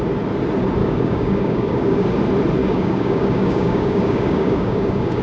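Steady road and tyre noise heard inside the cabin of a Tesla electric car cruising at about 36 mph, a constant low rumble with no engine sound.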